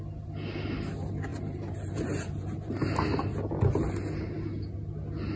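Cardboard box being handled and turned over in the hands: soft rubbing and scraping of cardboard, with one sharp knock about three and a half seconds in.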